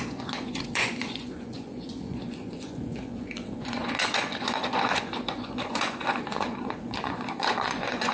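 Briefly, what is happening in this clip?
Miniature poodle crunching dry prescription kibble from a metal bowl, in irregular bursts of sharp crunches with short pauses between mouthfuls.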